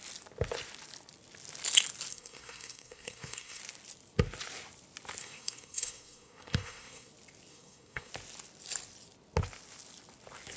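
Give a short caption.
Hands squeezing and working crumbly pastry dough of flour and margarine in a plastic bowl: irregular soft crunching and crumbling.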